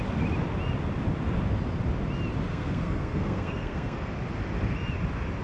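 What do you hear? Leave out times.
Sea surf washing and breaking against shoreline rocks, mixed with wind buffeting the microphone in a steady roar.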